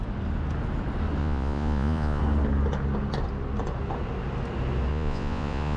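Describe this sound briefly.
Street traffic heard from a moving bicycle: cars and a bus pass over a steady low rumble of wind on the microphone.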